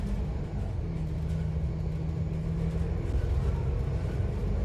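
Double-decker sightseeing bus running, heard from on board: a steady engine hum over road rumble, its pitch shifting briefly about half a second in.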